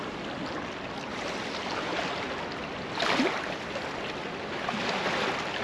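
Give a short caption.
River in flood rushing past and washing against its bank: an even rush of water that swells and eases in irregular surges.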